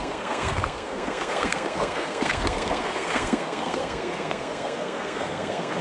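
Shallow river water rushing and splashing, with irregular splashes and low thuds every second or so, as of a hiker wading through the Virgin River.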